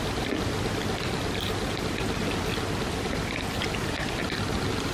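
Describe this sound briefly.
A person eating chocolate-covered sundae toppings: chewing with scattered wet mouth clicks and crunchy bites.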